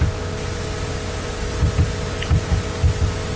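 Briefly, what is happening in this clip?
Steady electrical hum from the recording.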